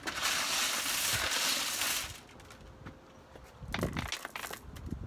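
Small glass pebbles poured out in a rushing rattle for about two seconds, then a few sharp clinks about four seconds in as more are handled.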